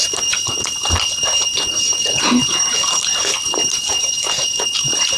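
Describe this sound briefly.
Close-miked mukbang eating sounds: chewing, lip-smacking and crunching on smoked duck meat, a rapid irregular run of wet clicks. A faint steady high whine sits underneath.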